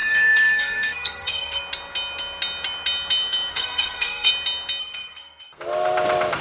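Railway level-crossing warning bell ringing rapidly, about five strikes a second. About five and a half seconds in, a train horn starts sounding.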